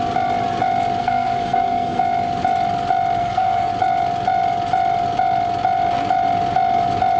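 Level-crossing warning bell ringing at an even pace, about two strokes a second, each a clear ringing tone: the crossing's alarm, sounding as a train approaches.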